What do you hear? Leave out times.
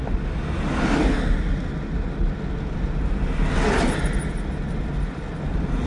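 Road noise heard from inside a moving car: a steady low rumble of engine and tyres.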